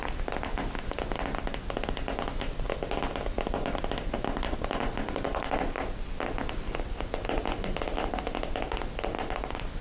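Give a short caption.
Fingernails scratching and tapping on a small teal box held close to the microphone, an uneven, dense run of small scratchy clicks.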